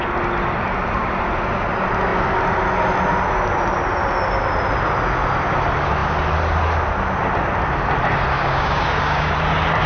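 Double-stack container train's well cars rolling along the rails as the end of the train passes and moves away: a steady rumble of wheels on track. A single sharp click comes just after the start.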